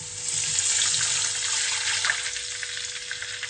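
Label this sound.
sizzling broth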